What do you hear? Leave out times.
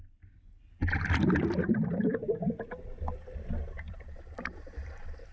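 Pool water sloshing and splashing right against a waterproof camera as it dips in and out of the water, with muffled underwater rumbling in between.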